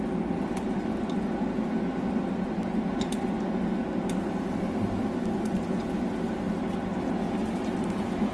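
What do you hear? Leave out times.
Cream sauce bubbling steadily in a stainless steel frying pan, with scattered small pops.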